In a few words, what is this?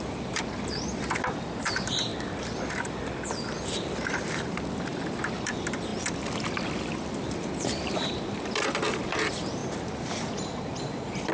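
birds and handling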